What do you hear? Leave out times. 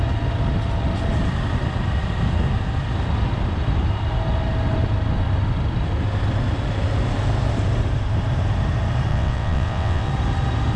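Honda 400X motorcycle's parallel-twin engine running steadily under way, with a continuous rush of wind and road noise.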